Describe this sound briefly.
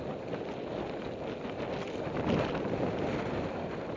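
Wind buffeting the microphone of a camera on a moving mountain bike, mixed with the rumble of knobby tyres rolling over dirt tracks.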